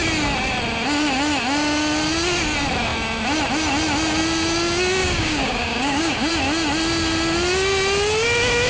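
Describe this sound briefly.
Nitro engine of a radio-controlled car heard from a camera mounted on the car, revving hard and lifting again and again as it laps, its pitch climbing on the straights and dropping for the corners, with quick stuttering dips between. A thin steady high whine runs under it.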